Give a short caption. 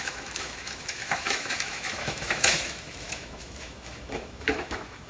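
Thin plastic bag crinkling and paper rustling as a folded instruction manual is pulled out of its clear plastic sleeve and opened out.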